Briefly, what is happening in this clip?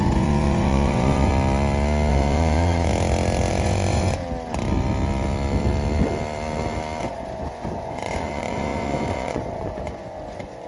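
Yamaha RX motorcycle's two-stroke single-cylinder engine running hard, heard close to its exhaust silencer.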